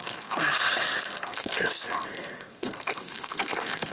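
Yu-Gi-Oh! trading cards and their plastic wrapping crinkling and rustling in the hands, with irregular soft ticks as the cards are handled.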